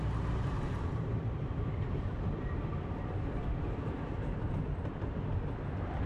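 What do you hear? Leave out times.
Miniature park train running along its track, heard from aboard a riding car: a steady low drone with wheel and rail noise.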